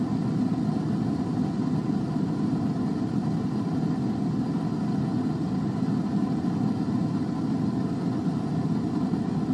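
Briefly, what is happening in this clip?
A steady, even low hum of a running machine or motor, with no change in pitch or level.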